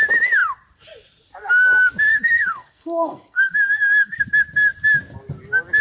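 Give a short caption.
A man whistling a bird-like lure call to draw wild varied tits to his outstretched palm: a string of short, high, warbling trilled phrases held on one pitch, some ending in a quick downward slide, with short pauses between them.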